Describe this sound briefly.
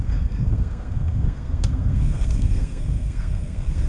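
Mountain bike riding over a dirt singletrack, heard from a bike-mounted microphone: a loud low rumble of wind and trail vibration, with the bike's parts rattling and a few sharp clicks.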